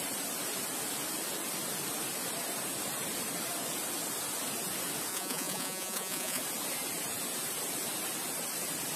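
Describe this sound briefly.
Torrent of floodwater rushing past in a steady, loud, hissy rush with no let-up.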